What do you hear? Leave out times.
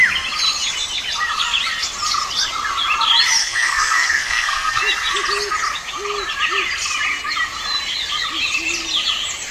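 Many forest birds calling and singing at once, a dense mix of chirps, trills and whistles.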